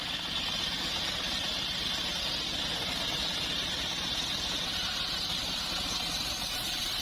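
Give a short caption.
Engine-driven circular sawmill running, its large blade ripping lengthwise through a timber beam with a steady high whine over the engine's drone.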